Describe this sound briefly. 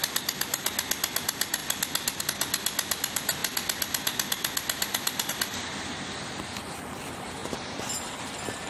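Pulsed laser welding machine firing, a fast, even train of sharp ticks with a steady high whine.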